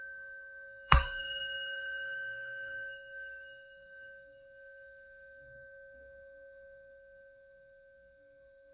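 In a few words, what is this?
bell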